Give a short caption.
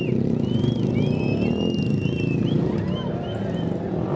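Motorcycle engines revved hard over and over during stunt riding.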